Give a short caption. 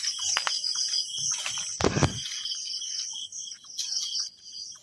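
A night insect chorus, a dense high chirring that pulses steadily throughout.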